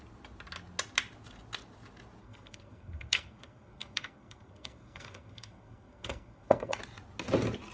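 Small sharp clicks and taps of a small screwdriver and handled parts as a screw is driven into the plastic underside of a die-cast model car. Near the end come louder knocks and rustling as the model and the screwdriver are set down on a mat.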